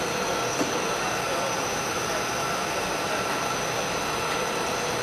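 PE plastic sheeting (blown-film) machine running: a steady mechanical hum and hiss with a few constant whining tones.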